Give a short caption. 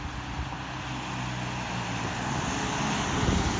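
A fire engine drives past on the road.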